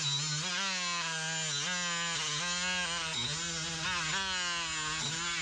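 Cordless power tool spinning an abrasive pad against a car's underbody, stripping underbody coating and rust toward bare metal. Its motor whine dips in pitch about once a second as the pad is pressed in, then recovers.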